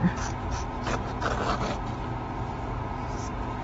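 Fabric scissors cutting through an old pillowcase: several short snips with cloth rustling in the first two seconds, and one more near the end.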